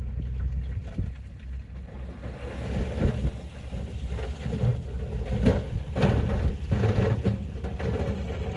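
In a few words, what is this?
wheel loader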